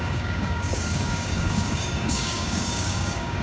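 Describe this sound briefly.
Amtrak Amfleet passenger cars rolling slowly past as the train pulls out of the station, with a steady low rumble and hum.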